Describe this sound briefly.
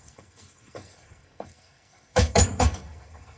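Cooking utensils knocking and scraping against pots and pans as a bean-and-vegetable mixture is stirred and spooned onto rice in a pot.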